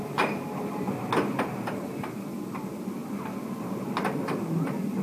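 Air hockey puck and mallets clacking: about ten sharp, irregular knocks as the puck is struck and rebounds off the table's rails, bunched in quick runs, over a steady low hum.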